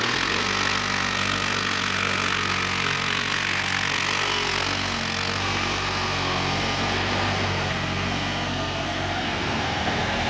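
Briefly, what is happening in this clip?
ATV engine revving hard and held at high revs while the quad is stuck in deep mud.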